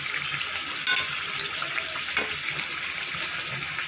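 Samosas sizzling as they deep-fry in hot oil in a kadhai, a steady hiss, with two sharp clicks about a second and two and a half seconds in.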